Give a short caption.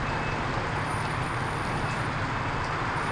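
Steady rumble of idling vehicle engines and road traffic, even throughout.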